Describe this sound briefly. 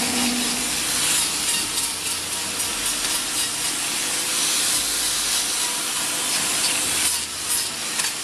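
Handheld angle grinder with a hoof-trimming disc grinding down a cow's hoof horn.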